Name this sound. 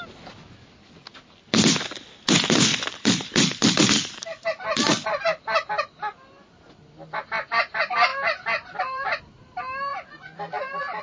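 goose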